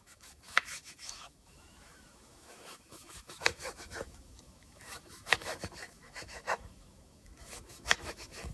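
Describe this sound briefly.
A knife cutting unripe papaya on a plastic cutting board: irregular sharp knocks of the blade against the board, with scraping and rubbing between them.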